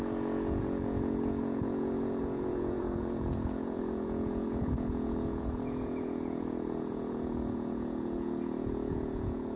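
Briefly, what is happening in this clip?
E57 electromechanical air-raid siren sounding one long steady tone that slowly fades, the continuous note of the all-clear (Entwarnung) signal.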